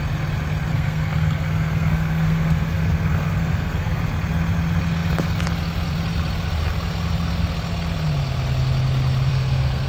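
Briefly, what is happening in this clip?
Duramax 6.6-litre turbo-diesel V8 of a Chevrolet Silverado 3500HD idling steadily.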